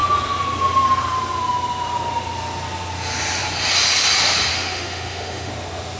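Tobu 500 series Revaty electric train pulling in and braking: its inverter-driven traction motors give a whine that falls slowly in pitch as it slows, over a steady low hum. About three and a half seconds in, a burst of compressed-air hiss comes as the train comes to a stop.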